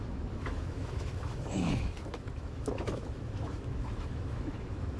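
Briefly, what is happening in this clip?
Steady wind buffeting the microphone on an open boat, a low rumble with scattered faint clicks.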